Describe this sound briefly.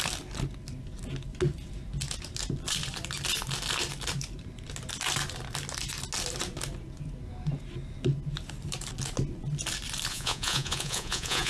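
Foil trading-card pack wrappers being torn open and crinkled by hand, in several separate bursts of ripping and rustling. A couple of sharp taps fall between the bursts.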